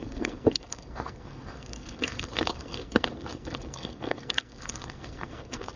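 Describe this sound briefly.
Close-up eating sounds of biting into and chewing a white-iced doughnut topped with sprinkles, with many small irregular crunchy clicks.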